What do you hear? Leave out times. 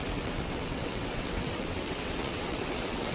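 Floodwater from an overflowing lake rushing over a spillway in churning white rapids: a loud, steady rush of water.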